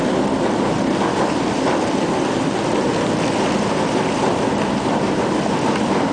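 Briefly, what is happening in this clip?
A ship moving through broken pack ice: a steady rush of water and ice along the hull, over a faint hum from the ship's engine.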